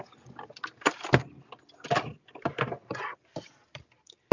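Hand-cranked die-cutting machine being cranked, drawing a sandwich of plastic cutting plates with a thin die and cardstock through its rollers: a run of irregular clunks, clicks and plastic clatters, with a louder clatter near the end as the plates come out.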